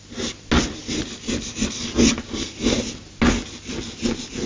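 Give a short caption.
Chalk writing on a chalkboard: sharp taps as the chalk meets the board, with short scratchy strokes between them.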